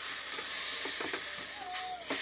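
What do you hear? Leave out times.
A whole seasoned chicken sizzling as it sears breast-down in a hot, dry aluminium pot with no oil. A few light clicks of metal tongs against the pot come through.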